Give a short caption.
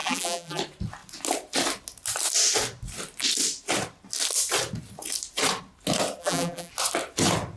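Crunchy slime made with sponge and plastic-bag pieces being squeezed and kneaded by hand.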